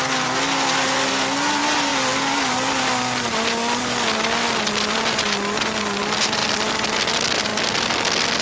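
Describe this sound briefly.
Autocross race car's engine heard from inside the cockpit, running hard at high revs.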